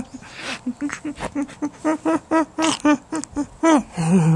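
A baby giggling in a rapid string of short, pitched breathy laughs, about four or five a second, rising in pitch as it goes on. A brief lower voice sound comes near the end.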